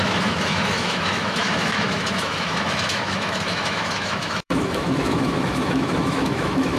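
Narrow-gauge train of wagons running away around a curve, its wheels clicking over the rail joints. The sound cuts out for an instant about four seconds in, and a steady engine hum follows.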